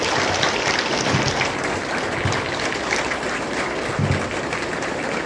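Large crowd of students applauding: many hands clapping at once in a steady, dense patter with no letting up.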